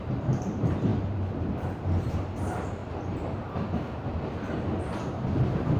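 Cabin noise of an MTR M-Train electric multiple unit running along the track: a steady low rumble from the wheels and running gear that swells louder a few times.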